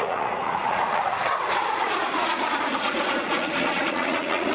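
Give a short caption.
Lockheed Martin F-16V Viper fighter jet flying past, its single jet engine heard as a continuous rushing noise. Its tone sweeps up and down as the jet passes and draws away.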